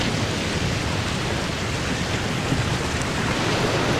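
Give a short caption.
Steady seaside ambience: a constant wash of noise with road traffic from the seafront.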